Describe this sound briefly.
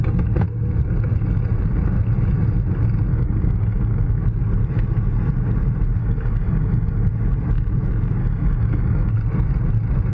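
Steady wind rush and road noise on a bike-mounted GoPro as a bicycle rolls along asphalt.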